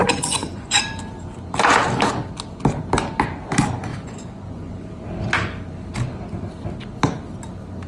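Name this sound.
dishes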